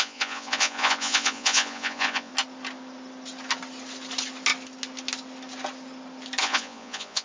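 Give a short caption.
Hard plastic clicks and knocks of PVC pipe being pushed into PVC elbow and tee fittings and set down on a wooden workbench, coming irregularly throughout.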